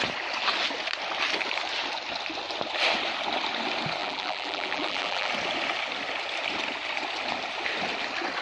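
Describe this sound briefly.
A curtain of water falling in drops and spray and splashing down in a steady rush.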